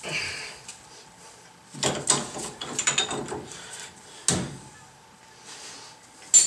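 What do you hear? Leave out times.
Hand tools, a ratchet and wrench, working on the steel front spindle and brake parts of a Datsun pickup: irregular metallic clicks and clanks in scattered clusters, with quick runs of clicking.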